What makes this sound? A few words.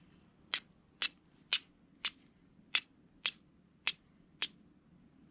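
fire steel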